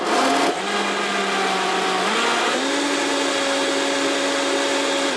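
Countertop blender blending a banana and frozen-blueberry mix. It starts with a couple of short bursts, then runs steadily. Its motor pitch steps up twice partway through, and it winds down near the end.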